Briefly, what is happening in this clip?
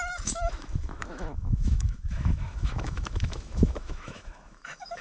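Bird dog whining eagerly before being let loose to hunt.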